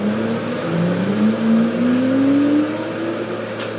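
An engine or motor rising in pitch twice, briefly near the start and then in a longer climb through the middle, over a steady mechanical hum.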